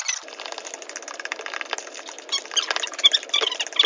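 A utensil stirring thick chocolate cake batter in a glass mixing bowl: a run of scrapes and small clinks against the glass, busier and louder past the halfway point.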